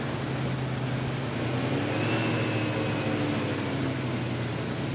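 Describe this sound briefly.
1968 Dodge Charger engine pulling the car through slow driving.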